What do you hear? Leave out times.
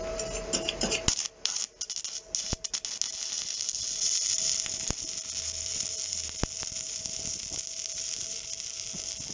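Stick (manual arc) welding with a rod electrode on steel.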